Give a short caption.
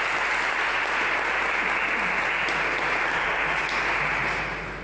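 Audience applauding.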